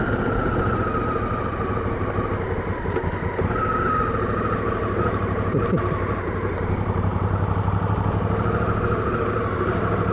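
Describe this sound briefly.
Honda Africa Twin CRF1000L's parallel-twin engine running on a dirt trail, its pitch rising and falling with the throttle, over a steady rush of wind and tyre noise.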